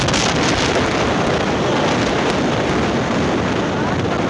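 Loud, steady wind buffeting on the microphone from riding in an open vehicle, with the rumble of the moving vehicle underneath.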